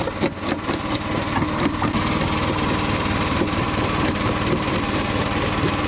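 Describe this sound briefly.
Homemade jaw crusher running under power, its jaws crushing a chunk of concrete with repeated cracking and crunching over a steady engine drone.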